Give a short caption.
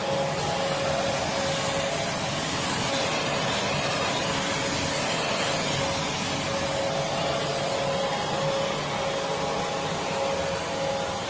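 Prolux X8 Elite backpack vacuum cleaner running continuously: a steady rushing of air with a constant motor whine.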